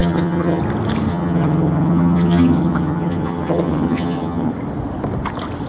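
Sea kayak moving over choppy open water: water splashing and lapping against the hull, with wind buffeting the microphone. A low hum swells briefly about two seconds in.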